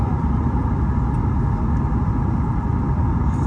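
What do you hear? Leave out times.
Steady cabin roar of a Boeing 737-8 MAX on approach, heard from a window seat beside its CFM LEAP-1B engine: a deep, even rumble with a couple of held tones running through it.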